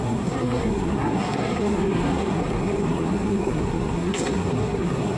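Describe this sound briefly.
Steady mechanical hum with a constant low drone, with a few faint clicks now and then.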